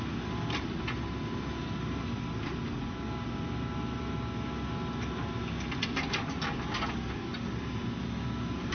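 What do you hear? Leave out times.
Case CX80 excavator's diesel engine running steadily under digging load, heard from inside the cab, with a high hydraulic whine that comes and goes as the boom and bucket move.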